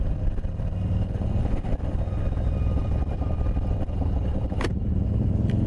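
V-twin cruiser motorcycle engine running steadily at low road speed. Two sharp clicks come about a second from the end, the first much louder.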